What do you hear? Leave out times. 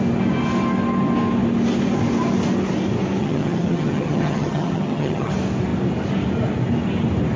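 Passenger train's coaches rolling past along the platform: a steady rumble of wheels on rails with a few clicks as the wheels cross rail joints.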